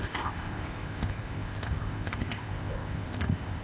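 Computer mouse clicking at an irregular pace, a series of short sharp clicks, over a low steady electrical hum.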